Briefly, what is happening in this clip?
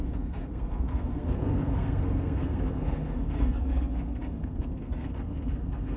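A 1965 Porsche 912's air-cooled 1.6-litre flat-four engine pulling the car along, heard from inside the cabin with road noise.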